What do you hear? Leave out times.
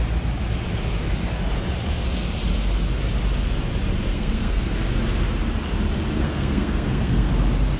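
Steady outdoor noise: wind rumbling on the microphone, mixed with the hiss of car tyres on a wet road.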